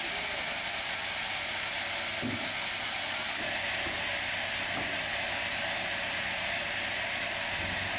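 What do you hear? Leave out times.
Old pickup truck's engine revving: a short rev.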